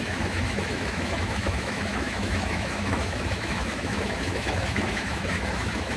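A steady rushing, water-like hiss, with a sharp click or two near the end.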